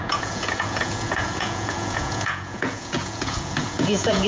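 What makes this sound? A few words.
frying garlic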